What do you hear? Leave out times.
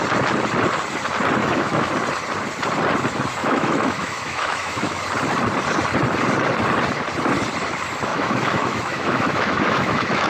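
Passenger train running at speed, heard from an open coach window: a steady rumble of wheels on the track mixed with gusty wind buffeting the microphone.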